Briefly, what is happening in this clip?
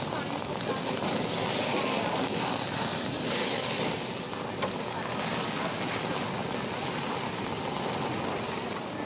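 Hamburger patties and hot dogs sizzling on a barbecue grill over open flames, with a few short scrapes and clinks of a metal spatula and tongs on the grate.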